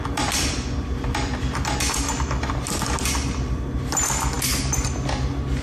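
Light, irregular clicks and short scrapes of a hydraulic brake hose being pushed by hand through an e-bike frame's internal cable routing, over a low steady hum.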